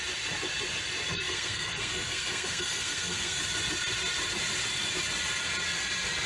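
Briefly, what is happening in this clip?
Small Peckett 0-4-0 saddle tank steam locomotive running slowly toward the listener, growing steadily louder as it approaches.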